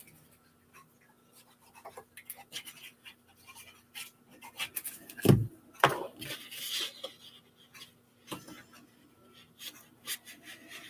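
Paper being handled: faint rubbing and small clicks as a strip of patterned paper is glued and pressed onto cardstock, with one dull thump on the work surface about halfway through.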